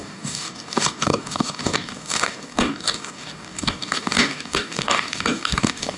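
Beagle puppy gnawing on a hard chew stick: irregular crunching and cracking with sharp clicks, a couple of louder cracks near the middle.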